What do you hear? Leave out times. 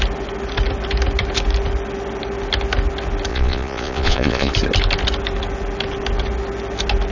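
Typing on a computer keyboard: short runs of keystrokes with brief pauses between them, over a steady low hum.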